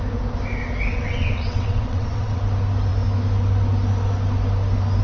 intense and amazing humming in the trees, probably caused by bees, must be thousands, couldn't see them though.
(Sony PCM D50, Primo EM172)